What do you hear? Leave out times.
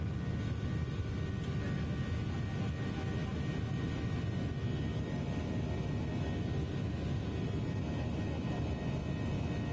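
Steady cabin noise of a Boeing 737-800 climbing out after takeoff, heard from inside the cabin: the CFM56-7B engines' low, even rumble with a faint steady whine above it.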